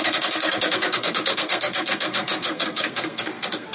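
Spinning prize wheel, its pointer clicking over the pegs on the rim: the clicks come rapidly at first, then slow and fade as the wheel coasts to a stop near the end.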